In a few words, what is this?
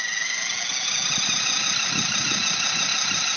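RC car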